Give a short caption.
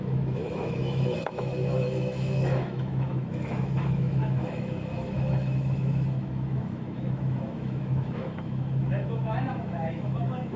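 Eating-place ambience: indistinct chatter from people nearby over a steady low hum, with light clatter of dishes.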